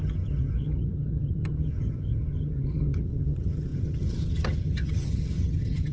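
Steady low rumble of wind on the camera microphone. From about three and a half seconds in, rustling and a few light clicks come in as a fishing rod is handled among long grass.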